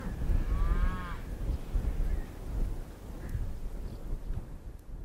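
A cow mooing once, faintly, about half a second in, over a low rumble of wind on the microphone.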